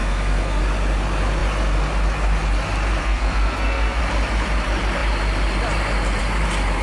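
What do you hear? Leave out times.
Road traffic with vehicle engines running close by and indistinct voices.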